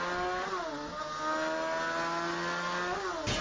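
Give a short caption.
Motorcycle engine accelerating hard through the gears, its pitch climbing and dropping back at each of three shifts.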